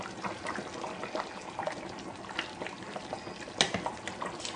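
Pot of meat sauce bubbling, a dense crackle of small pops, with one sharper click about four seconds in.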